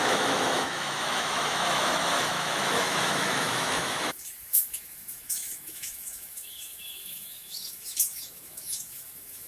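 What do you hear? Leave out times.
Steady, dense hiss of rain falling on trees and the street below.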